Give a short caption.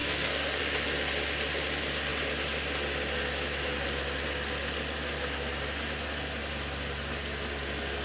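Farm tractor engine running steadily under load as the tractor tills a flooded rice paddy.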